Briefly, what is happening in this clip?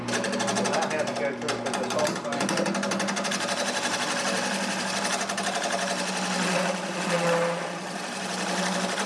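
Wood lathe running while a turning tool cuts into a spinning wooden bowl: a steady, rough cutting noise over the lathe's low hum.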